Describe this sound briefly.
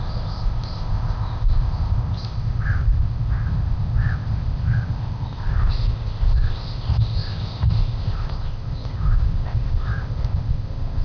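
Wild birds chirping and calling in woodland.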